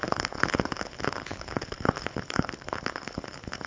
Sound effects > Other
Candle. Fire. Match
Burning candle Recorded that sound by myself with Recorder - H1 Essential
Fire, Match, Candle